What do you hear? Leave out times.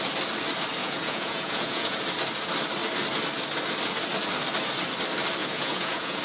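Heavy rain falling steadily on a glazed conservatory roof overhead, heard from inside. It is a dense, even hiss of countless fine drop ticks that holds at the same level throughout.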